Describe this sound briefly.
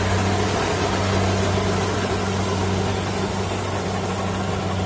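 Rice combine harvester running steadily as it cuts rice, its engine giving a constant low hum under the clatter of the machinery.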